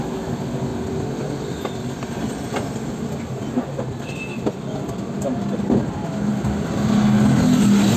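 A motor vehicle passes on the road, its engine swelling to a peak about seven and a half seconds in and then fading, over steady traffic background. A few light clicks and knocks come before it.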